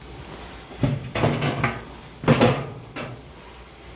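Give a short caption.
Curved sheet-steel lower door on a homemade steel-drum grill slid open by its handle, steel scraping on steel.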